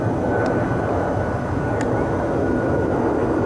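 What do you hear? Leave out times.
A few sharp clicks.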